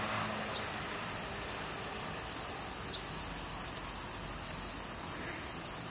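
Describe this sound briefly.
Steady, high-pitched shrill of an insect chorus, unbroken and even.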